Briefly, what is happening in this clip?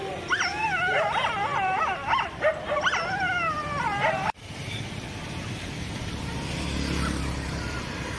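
Several street dogs howling and whining together in distress, with overlapping wavering cries that rise and fall, beside a dog that has been hit by a bike.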